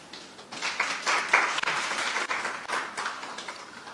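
Audience applauding: a short round of clapping that builds about a second in and fades away near the end.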